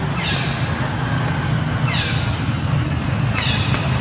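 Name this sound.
animal call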